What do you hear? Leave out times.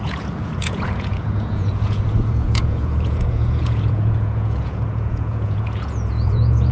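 Wind buffeting the microphone: a low, uneven rumble that swells and eases. A few small clicks and ticks are scattered through it.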